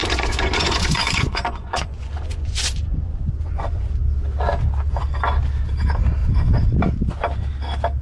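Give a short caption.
Steel tow chains and shackles being handled.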